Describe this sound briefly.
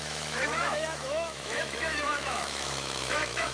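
Tractor engine running hard and steady under load as it drags a disc harrow (tavi) through the dirt. A voice carries loudly over it for the first two-thirds.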